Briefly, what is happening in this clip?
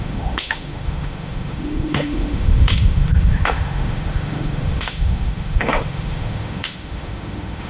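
Bolo machete chopping through dry, rain-soaked and rotten branches.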